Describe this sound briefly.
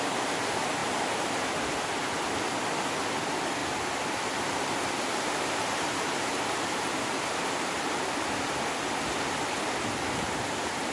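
Heavy tropical rain pouring steadily onto grass, trees and bamboo, a dense, even hiss.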